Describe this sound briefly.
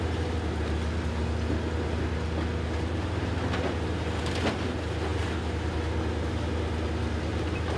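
Komatsu hydraulic excavators' diesel engines running steadily under load, a deep low drone, as they pull apart a collapsed concrete building.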